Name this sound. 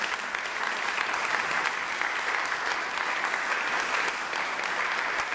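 applause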